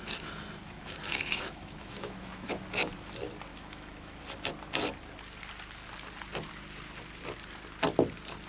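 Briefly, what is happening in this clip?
Wide framing chisel paring wood from a timber rafter's bird's mouth, a string of short scraping strokes at uneven intervals, trimming the seat down so the ledger board sits flush.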